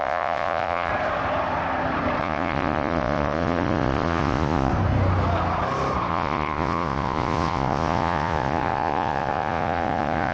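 Ford Crown Victoria V8 stock cars racing around a dirt oval, several engines running hard at once, their pitch rising and falling as the cars work through the turns.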